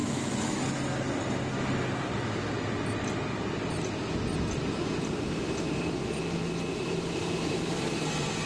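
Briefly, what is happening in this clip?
Modern farm tractors and cars driving past in a steady stream: diesel engine noise and tyre noise.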